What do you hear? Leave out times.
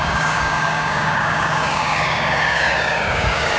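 Radio-controlled scale model helicopter, a BK 117 replica, in flight: a steady high-pitched whine of its motor and rotors.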